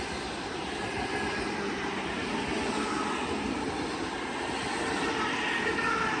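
ED4M electric multiple unit passing close by at speed: a steady rush of wheel and running-gear noise on the rails, with a faint whine near the end.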